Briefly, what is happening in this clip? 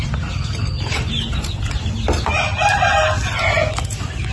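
Roosters crowing several times and chickens clucking, over a steady low rumble.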